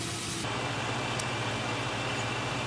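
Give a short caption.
A steady low mechanical hum with an even hiss over it, like a running fan.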